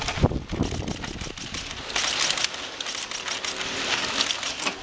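A pack of mountain bikes riding past close by on a dusty dirt singletrack: knobby tyres crunching over loose grit and gravel, with many sharp clicks and rattles. The crunching hiss grows stronger about two seconds in as the riders reach the camera.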